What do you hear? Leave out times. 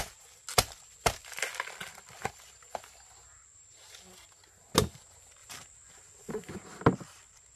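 A knife chopping and husking fresh bamboo shoots: irregular sharp knocks of the blade on the shoots, with short tearing rustles as the tough husk sheaths are split and stripped off.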